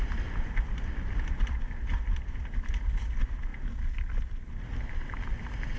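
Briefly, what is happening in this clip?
Mountain bike ridden over a dirt and gravel track: steady wind buffeting on the microphone, with the tyres rolling over the rough ground and the bike rattling.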